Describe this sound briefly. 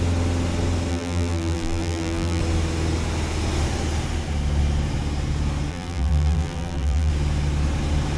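Small experimental airplane's piston engine and propeller heard from inside the cockpit as a steady low drone.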